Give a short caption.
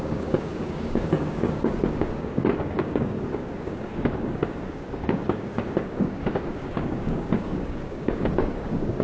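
Distant aerial firework shells bursting.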